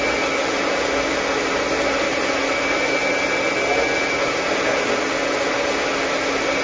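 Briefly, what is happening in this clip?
Steady mechanical drone of running machinery.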